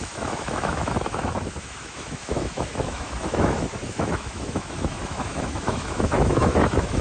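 Hurricane Helene's wind gusting hard across the microphone: a loud, rumbling buffet that rises and falls. It swells strongest about halfway through and again near the end.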